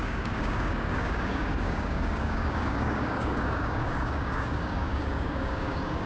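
Street ambience: a steady hum of road traffic from cars on the multi-lane road alongside, with no single event standing out.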